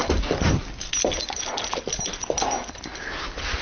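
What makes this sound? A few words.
dog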